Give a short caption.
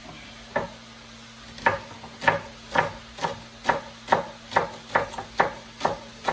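Chef's knife chopping green onions on a wooden cutting board.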